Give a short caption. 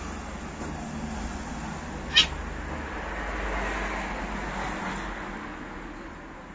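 Cats facing off, with faint low growling early on. Street traffic noise swells and fades as a vehicle passes.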